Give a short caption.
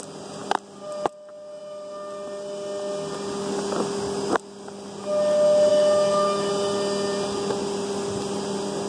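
A steady low machine hum.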